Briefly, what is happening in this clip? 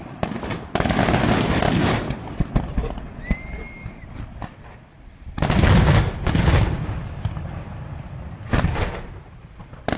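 Aerial fireworks display.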